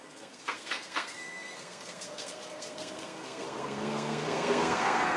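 BMW K1600GT motorcycle being switched on before starting: three clicks about half a second in, then a hum that swells steadily over the last three seconds, with another click near the end.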